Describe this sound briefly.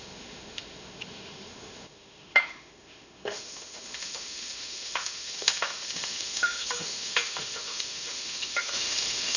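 Sliced onions sizzling in hot oil in a nonstick frying pan over high heat, stirred with a wooden spatula that knocks against the pan now and then.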